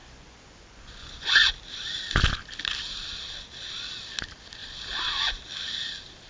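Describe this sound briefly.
Underwater scrapes and knocks picked up through the housing of a camera on a fishing line.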